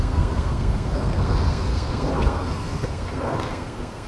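Outdoor background noise: a low rumble on the microphone with a faint haze above it, slowly fading toward the end.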